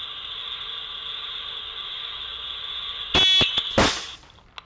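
Slingshot shot: a loud sharp snap with a brief metallic ring about three seconds in, then a second loud hit half a second later that rings away. A steady high-pitched whine runs underneath.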